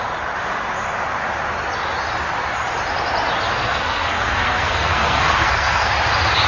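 Forest ambience: faint birdsong over a steady background hiss that grows louder toward the end, with a low rumble building from about halfway through.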